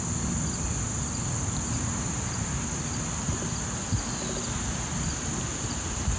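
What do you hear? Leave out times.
Steady, high-pitched insect chorus throughout.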